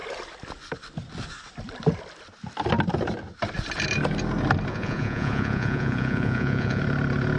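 15 hp tiller outboard motor pull-started: a few knocks and clicks, then it catches about two and a half seconds in and runs steadily.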